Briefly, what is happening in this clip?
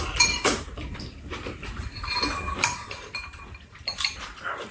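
Metal spoons clinking against ceramic soup bowls, several sharp clinks with a short ring, mixed with the slurping and chewing of two people eating kimchi sujebi.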